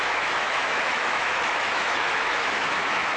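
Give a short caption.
Audience applauding: dense, steady clapping that keeps an even level throughout.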